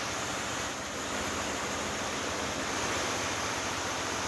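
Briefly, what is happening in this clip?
Multi-head computerised embroidery machines running and stitching: a loud, steady mechanical din from the many needle heads working together.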